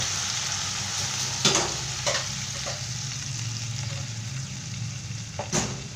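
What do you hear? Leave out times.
Chicken drumsticks sizzling in a non-stick frying pan, the sizzle dying away as water is added to cover them. A few light knocks sound along the way.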